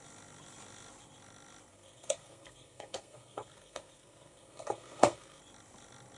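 Makeup tools being handled: a handful of light clicks and taps spread over a few seconds, with one sharper tap, louder than the rest, about five seconds in.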